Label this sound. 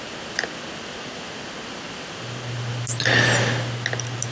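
computer mouse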